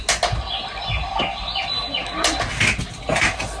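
Recorded birdsong, faint short chirps, playing from the built-in sound unit of a Cuggle baby swing chair, with a few light clicks.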